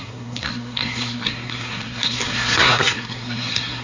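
Close-miked chewing of a crunchy deep-fried taco: soft crunches and mouth sounds, with a brief louder crackle a little under three seconds in, over a low steady hum.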